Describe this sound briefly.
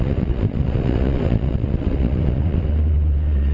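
Honda Integra DC2 engine running with road and wind noise at cruising speed, heard from inside the car.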